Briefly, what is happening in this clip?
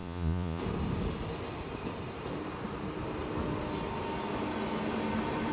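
Passenger train running past close by, with a steady rumble of wheels on rails.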